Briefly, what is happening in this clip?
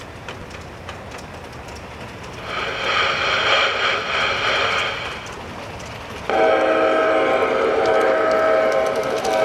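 LGB G-scale model train running on its track with faint rail clicks.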